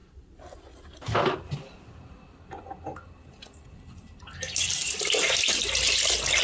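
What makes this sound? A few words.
water tap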